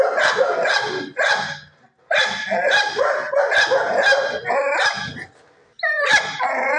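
Dogs barking in a shelter kennel, about two barks half a second in runs with brief pauses.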